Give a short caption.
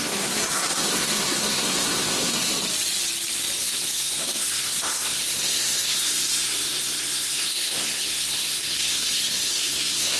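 Butter sizzling hot in clay güveç dishes, with pieces of meat frying in it: a steady hiss.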